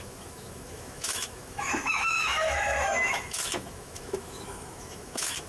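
Female Eclectus parrot vocalizing: a garbled, warbling chatter for about a second and a half in the middle, set between three short, sharp clicks or squawks.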